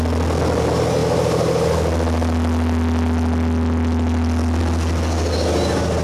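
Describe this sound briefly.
Fishing boat's inboard engines running steadily under way, a loud continuous low drone.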